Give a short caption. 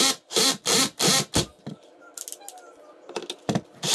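Cordless drill-driver driving a screw through a wooden ceiling molding in short bursts of the trigger.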